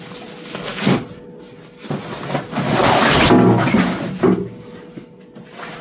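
Fabric carry bag being pulled off a folded metal-frame camping chair: rustling and scraping of the bag over the frame, loudest about three seconds in, after a sharp click about half a second in.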